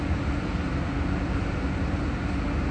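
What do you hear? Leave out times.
Low rumble of a Kajang Line MRT car (Siemens Inspiro) heard from inside, easing as the train slows into a station.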